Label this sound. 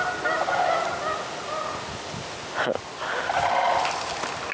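goose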